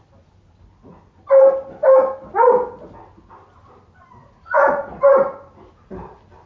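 Puppies giving short, high-pitched barks as they wrestle in play: three quick barks about one and a half seconds in, two more about five seconds in, then a fainter one.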